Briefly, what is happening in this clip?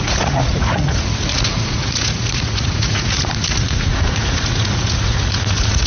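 Crabs roasting on a wire grill over a wood fire: irregular crackling and popping, with shells clicking and knocking as tongs turn them.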